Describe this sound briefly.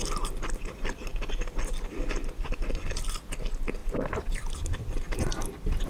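Close-miked chewing of a mouthful of spicy tteokbokki rice cakes and fish balls: a steady run of small, sticky mouth clicks.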